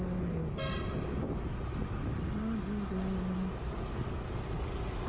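Steady motorcycle riding noise of engine and road while travelling slowly along a rough road, with a short, sharp vehicle horn toot about half a second in.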